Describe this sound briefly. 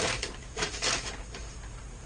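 Paper rustling and crackling in short bursts as a folded note is handled and opened out.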